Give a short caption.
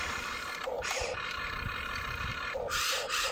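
Electric motors and gearboxes of a toy RC excavator whining as the arm swings, lifts and dumps its bucket. The whine changes pitch in steps as each movement starts and stops, over a low rumble.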